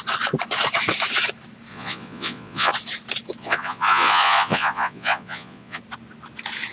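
Cardstock and paper being handled and rubbed by hand: a run of short rustles and scrapes with a few sharp taps, and a longer scrape about four seconds in.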